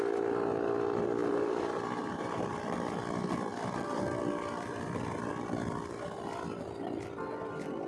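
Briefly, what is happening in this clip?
Yamaha NMAX 155 scooter's single-cylinder engine running steadily under way, with wind rushing over the handlebar-mounted microphone.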